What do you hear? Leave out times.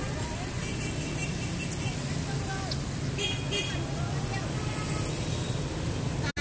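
Street traffic noise, with motorbike and scooter engines running in a steady low rumble and faint voices around.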